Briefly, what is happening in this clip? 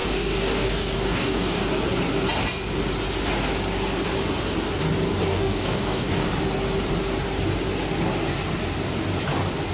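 G-TEK single-tank conveyor dishwasher running: a steady rush of noise over a motor hum.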